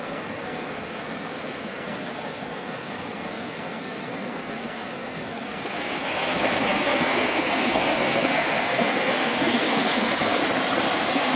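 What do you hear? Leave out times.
Rocky mountain stream rushing and splashing over stones, a steady hiss of water.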